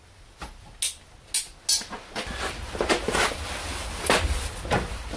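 An orange nylon backpack holding an air tank being handled and put on: three sharp clicks between about one and two seconds in, then rustling of fabric and straps, with another click a little past four seconds.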